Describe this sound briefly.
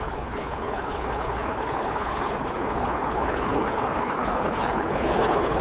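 Two Class 97/3 diesel locomotives (rebuilt Class 37s) running under power in multiple, their English Electric V12 engines drumming as the train approaches.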